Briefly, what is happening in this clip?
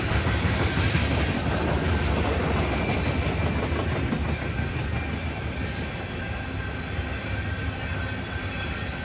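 Coal train hopper cars rolling past, steel wheels clicking over rail joints over a steady rumble with a faint high whine.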